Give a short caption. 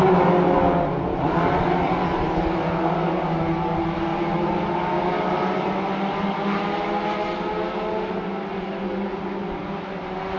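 Four-cylinder mini stock race car engines running hard, the pitch rising and falling as they accelerate and back off around the track.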